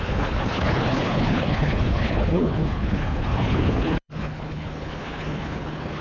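Wind buffeting the microphone over ocean surf on a beach. About four seconds in the sound cuts out for an instant and comes back quieter, now with a steady low hum under the surf.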